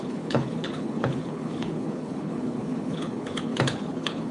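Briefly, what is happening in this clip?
Computer keyboard being typed on, irregular key clicks at an unhurried pace as a command line is entered, over a steady low hum.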